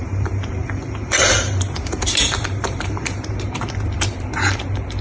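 Steel spoon clicking and scraping against a kadhai as white paste is stirred into thick curry gravy, with one louder knock about one and a half seconds in, over a low steady hum.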